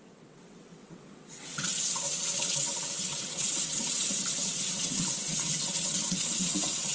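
Water tap running into a sink: the faucet comes on about one and a half seconds in, runs steadily, and shuts off abruptly at the end.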